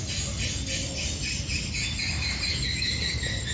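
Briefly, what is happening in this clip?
Crickets trilling.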